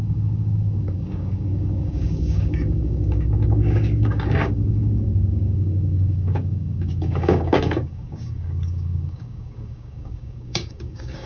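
A steady low hum with scattered light taps. Two sharp knocks come close together about seven seconds in, the hum stops a couple of seconds later, and a single knock follows near the end.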